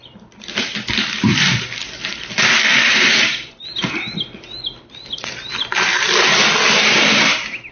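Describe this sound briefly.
Gift-wrapping paper being ripped off a box in about six long tearing bursts with short pauses between, as strips of adhesive tape are pulled away with it.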